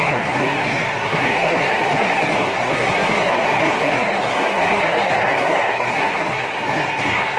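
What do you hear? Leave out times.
Locomotive horn of the Jaynagar–Amritsar Clone Humsafar Express sounding four blasts.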